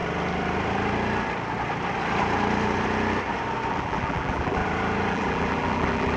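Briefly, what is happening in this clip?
Go-kart engines running and revving, their pitch rising and falling.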